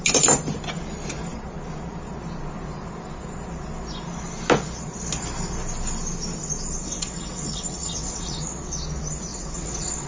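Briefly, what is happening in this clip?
Small sharp metal clicks as tools and lighter parts are handled on a workbench.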